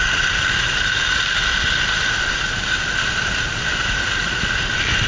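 Skis sliding over groomed snow, with wind rumbling on the camera's microphone and a steady thin high tone underneath. It grows briefly louder and brighter about five seconds in.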